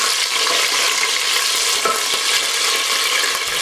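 Hot oil sizzling steadily as whole spices (cloves, cardamom pods and a cinnamon stick) fry in an aluminium pot, stirred with a wooden spoon.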